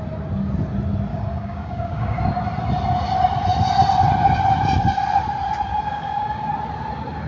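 A passing train, plausibly a SkyTrain, with its motor whine rising slightly in pitch, loudest about three and a half seconds in, then fading, over a low rumble.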